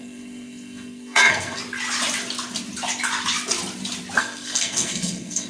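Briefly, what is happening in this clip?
A metal pan of chicken is set down on a gas stove's burner grate with a sharp clank, after a smaller knock.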